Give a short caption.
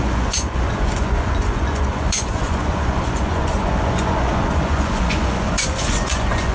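Bonsai scissors snipping beech twigs.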